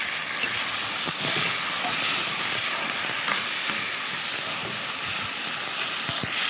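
Onions and freshly added tomato slices sizzling steadily in hot oil in a wok, with a metal spoon stirring and now and then clicking against the pan.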